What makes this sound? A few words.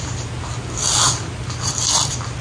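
paper rustling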